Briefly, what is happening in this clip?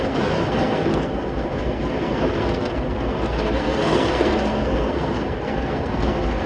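Heavy rain pouring down in a steady rush, heard from indoors through a window.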